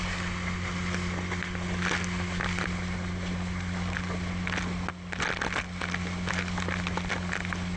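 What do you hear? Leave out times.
Small outboard motor running steadily, driving a mini speedboat, with water splashing and slapping against the hull in many sharp smacks.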